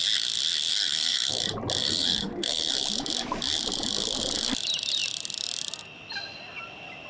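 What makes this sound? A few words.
cricket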